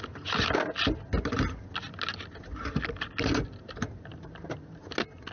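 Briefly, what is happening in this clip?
Irregular metal clanks and knocks of parts being handled at a bench vise.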